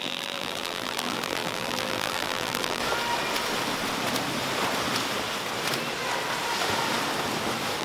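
Several swimmers splashing through backstroke in adjacent lanes: a steady rush of churning water from arms striking the surface and kicking feet.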